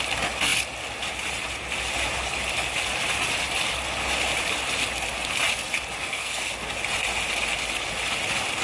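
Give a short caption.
Foaming garden fountain jets from Oase 35-10E foam nozzles splashing down onto pebbles.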